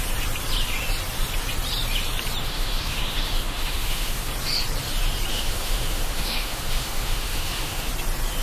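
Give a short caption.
Countryside ambience: many short, high chirps from small birds keep coming at irregular intervals over a steady low background rumble.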